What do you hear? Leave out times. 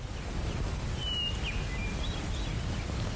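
Outdoor ambience of small birds chirping and trilling over a steady low rumble.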